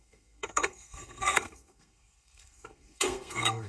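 Screw puller drawing a cylinder liner out of a tractor diesel's engine block against wooden bracing blocks: a few sharp knocks and creaks of wood and metal under load, the liner held fast by its perished rubber sealing rings.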